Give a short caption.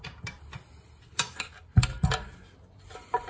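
Irregular clicks and taps of hand tools working a tiny hinge pin out of a 1984 Corvette fuel door hinge, pulling the pin through, coming in clusters with short pauses between.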